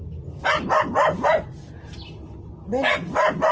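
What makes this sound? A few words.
dog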